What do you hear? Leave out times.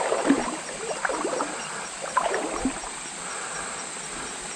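Soft sloshing and small splashes of shallow creek water around a wading angler, a handful of separate splashes over a steady faint hiss.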